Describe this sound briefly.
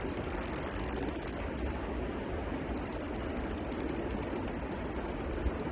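Spinning reel's drag clicking in rapid, even runs as a heavy hooked fish pulls line off the bent rod.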